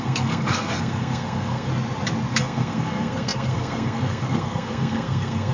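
Spatula and spoon clicking against a wok a handful of times while lifting food out, over a steady low hum.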